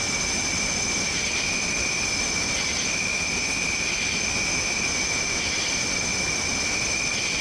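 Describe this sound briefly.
Night insect chorus: a steady high-pitched drone in a few even tones over a constant hiss.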